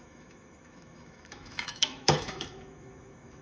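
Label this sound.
parrot beak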